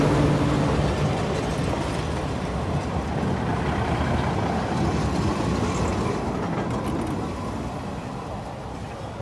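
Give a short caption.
Diesel railcar train with Cummins NTA855-R1 engines, one under each car, running slowly past at close range over a steel truss bridge.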